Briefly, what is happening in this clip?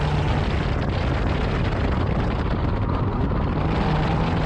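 Nissan 240SX (S14) KA24DE four-cylinder engine driven hard through an autocross run, heard from inside the cabin, its note rising and falling as the driver accelerates and lifts, under steady wind and tyre noise.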